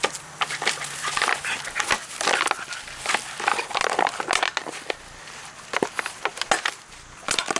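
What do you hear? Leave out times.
Boston terrier biting and chewing a plastic 2-liter Coca-Cola bottle.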